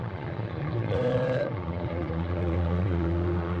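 A steady low rumble with an even hum, under a man's single drawn-out hesitation sound, 'eh...', about a second in.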